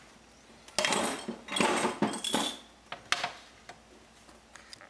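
Glass bowl, jars and plastic containers clinking and sliding against each other on a refrigerator shelf as things are moved to make room, followed by a few sharp clicks.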